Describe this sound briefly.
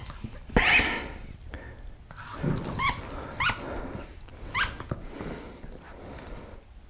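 Small curly-coated dog making a series of short growls and whines, some rising in pitch, while playing with a ball in its mouth.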